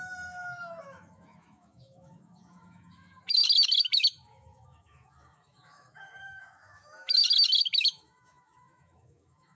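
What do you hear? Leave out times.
A cucak kerinci, a Sumatran bulbul, singing.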